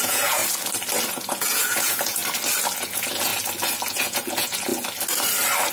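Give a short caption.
A spatula stirring thick cashew curry gravy in a kadhai, scraping and clicking against the pan many times at an uneven pace.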